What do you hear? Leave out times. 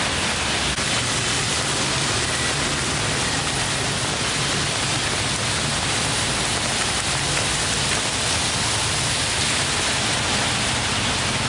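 Steady rushing noise with a low hum underneath, the constant din of a cooking stall.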